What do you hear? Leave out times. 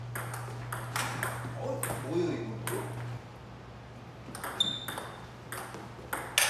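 Table tennis rallies: the plastic ball clicking off the rubber bats and bouncing on the table in quick succession, with voices in between.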